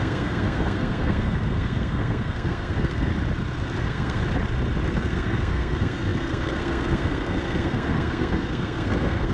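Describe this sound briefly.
Dirt bike engine running steadily under way on a rough dirt track, mixed with wind noise on the microphone.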